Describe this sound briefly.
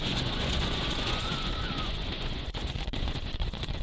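Wooden roller coaster train running fast along its track, a loud steady rumble mixed with heavy wind buffeting the microphone.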